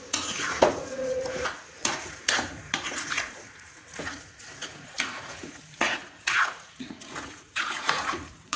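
Metal spoon stirring and scraping a moist mass of grated carrot, khoya and freshly added sugar around an aluminium kadhai, in repeated strokes about once a second, mixing the sugar into the halwa.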